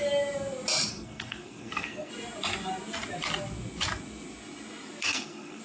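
Computer keyboard keys being typed in a scattered run of clicks while a login password is entered, with a louder double click near the end.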